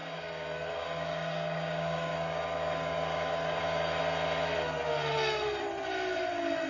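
Electric spindle motor of a milling machine running with a steady hum and whine, then switched off about four and a half seconds in, its pitch falling as it spins down. It runs slow and without power, making weird noises, a fault later traced to a wrongly reconnected wiring.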